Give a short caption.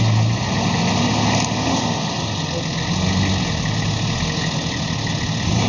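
A vehicle engine running, its revs rising and falling several times.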